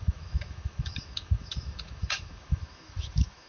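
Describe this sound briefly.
Typing on a computer keyboard: irregular single keystrokes and short runs of key clicks, with a low rumble underneath.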